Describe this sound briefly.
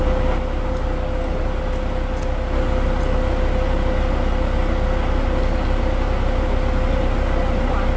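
Concrete boom pump truck running steadily at work: a deep diesel engine drone with a constant high hum over it.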